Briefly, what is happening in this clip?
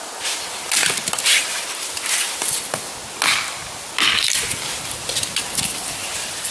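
Small hatchet chopping a short log on a stump chopping block, splitting it: about half a dozen sharp, uneven chops.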